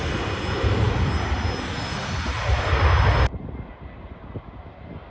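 Jet airliner's engines running at high power on the runway, growing louder. About two-thirds of the way through it cuts off abruptly to a much quieter, distant jet hum with wind gusting on the microphone.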